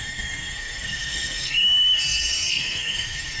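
Forest insects keeping up a steady, high-pitched drone, with a single rising whistled call about one and a half seconds in.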